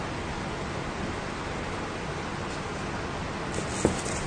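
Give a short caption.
Steady hiss of room noise.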